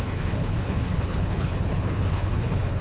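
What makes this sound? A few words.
vehicle engine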